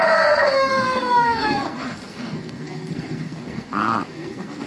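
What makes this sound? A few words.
rooster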